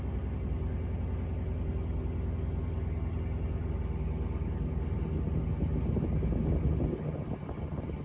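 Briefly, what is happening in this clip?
Supercharged 6.2-litre Hemi V8 of a 2017 Dodge Charger SRT Hellcat idling just after a cold start, heard from inside the cabin. Its note changes a few times as the idle settles.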